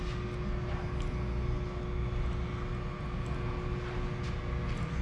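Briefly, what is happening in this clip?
Steady hum of ventilation fans in a steel compartment below decks: a low rumble with two constant tones, and a few faint taps.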